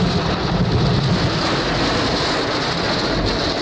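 Torrential rain coming down on a car, heard from inside the car as a loud, steady hiss and patter.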